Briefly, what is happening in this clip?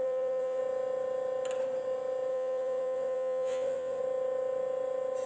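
DoAll D-6 hydraulic surface grinder running under power.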